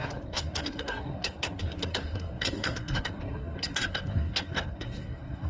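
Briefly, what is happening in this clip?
Sharp metallic clicks and clinks at irregular intervals, from hands and tools working on a car's front brake hub and suspension, over a steady low hum.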